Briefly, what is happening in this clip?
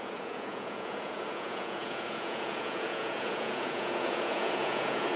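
Road traffic noise.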